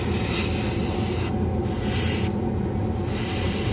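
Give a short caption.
Airbrush hissing in spurts as it sprays paint.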